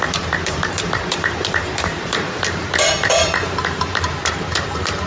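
Hands clapping in a quick, steady rhythm, about five claps a second, with a few louder, ringing strikes about two and a half seconds in.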